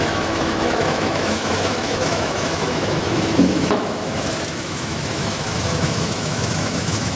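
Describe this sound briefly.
Plastic-flake colour sorting machine running: a steady, dense hiss and rattle of machinery and falling flakes, with a few faint steady hum tones.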